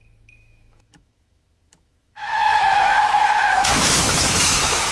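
Car tyres screeching in a skid: a loud squeal starts suddenly about two and a half seconds in and turns into a harsher skidding noise for the last second and a half.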